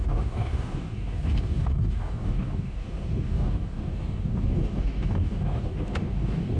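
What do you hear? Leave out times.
Vintage 1970s Sherman car wash tunnel heard from inside the car: a low rumble with irregular thuds as the cloth washing strips slap the body and roof.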